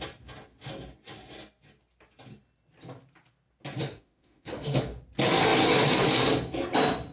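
Small metal parts clicking and rattling as they are handled, then a DeWalt cordless drill spinning a socket on a mower-deck spindle nut, running loudly for about two seconds to tighten it.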